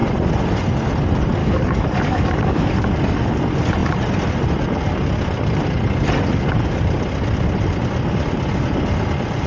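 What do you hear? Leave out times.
Steady, loud roar of a waterfall's rushing, falling water.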